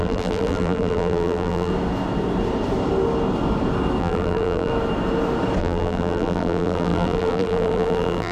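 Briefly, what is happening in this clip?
Station platform ambience with a steady hum beside a standing 651 series express train.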